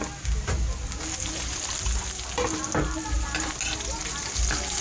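Ginger, garlic and onions sizzling in hot oil in a wok, stirred with a metal ladle that scrapes and knocks against the pan. The sizzle grows louder about a second in as the onions go into the oil, and two sharper knocks of the ladle stand out near the middle.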